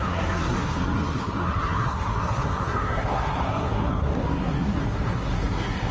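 On-board riding noise from a motorcycle: the engine running with wind rushing over the rider's camera microphone, plus road noise from the concrete surface. It starts abruptly and stays loud and steady, with a higher whine that fades out about halfway through.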